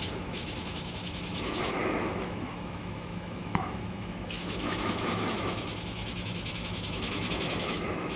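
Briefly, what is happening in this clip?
Fine 600-grit wet sandpaper rubbed by hand over a vulcanite pipe stem, taking off the last of the brown-green oxidation.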